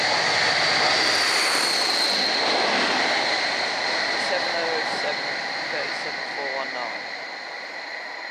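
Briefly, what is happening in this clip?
Pair of diesel locomotives, DRS Class 57 No. 57007 leading Class 37 No. 37419, passing at line speed.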